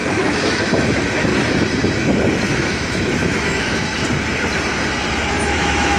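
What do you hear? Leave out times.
BNSF grain train of covered hopper cars rolling past a grade crossing: a steady rumble and clatter of wheels on rail.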